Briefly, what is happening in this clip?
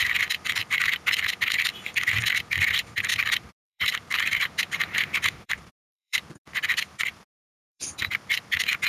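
Rapid typing on a computer keyboard: quick runs of keystroke clicks in bursts with a few short pauses, heard through a video call whose audio drops to silence between bursts.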